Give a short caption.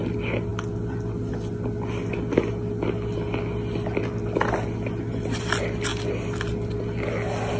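Chewing and crunching mouthfuls of dampened cornstarch chunks.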